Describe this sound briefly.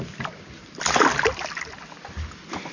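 A hooked largemouth bass splashing at the water's surface in several short bursts as it is fought to the boat.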